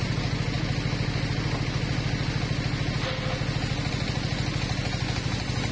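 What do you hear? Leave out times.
Engine-driven portable circular sawmill running steadily, its large circular blade ripping through logs and boards as they are fed into it, with a steady engine drone under the cutting noise.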